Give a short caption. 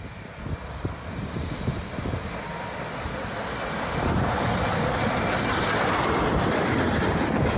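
Steam-hauled heritage passenger train running through the platform at speed: a loud rush of locomotive and carriages with a regular clickety-clack of wheels over rail joints.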